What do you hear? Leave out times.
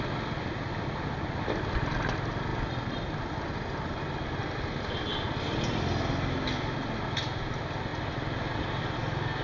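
Small motor scooter engine running steadily under way, mixed with road and wind noise, heard from the rider's seat in city traffic. A few brief high-pitched chirps stand out now and then.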